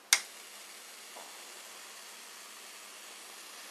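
A sharp single click as the Slayer exciter coil is switched on, then a faint steady hiss of corona discharge from the tip of the wire on the coil's top load.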